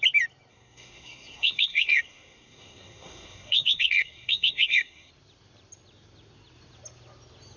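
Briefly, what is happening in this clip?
Red-whiskered bulbul calling.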